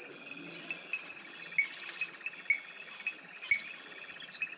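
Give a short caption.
A dense insect chorus: a steady high-pitched trill with rhythmic pulsing chirps beneath it and louder sharp chirps at irregular moments.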